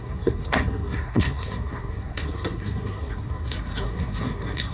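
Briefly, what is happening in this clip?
Close-up chewing and biting of baby squid, with many small wet mouth clicks and smacks.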